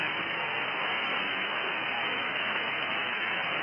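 Steady static hiss from a shortwave receiver in upper sideband, with no signal on the frequency, cut off sharply above about 3 kHz by the receiver's filter.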